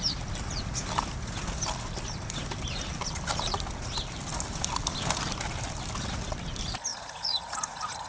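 House sparrows chirping, with many short chirps over a low steady rumble. About six and a half seconds in, the rumble stops suddenly and water trickling from a small spout into a stone bird bath comes in, with the chirps going on over it.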